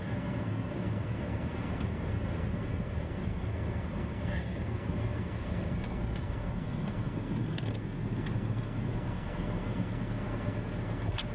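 Ford 7.3 IDI V8 diesel running as the F-250 drives slowly, heard from inside the cab as a steady low drone. A few sharp clicks come around the middle.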